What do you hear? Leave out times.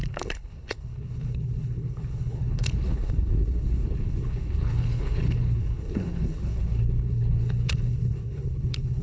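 Fishing boat's engine running with a steady low rumble. A few sharp clicks sound over it.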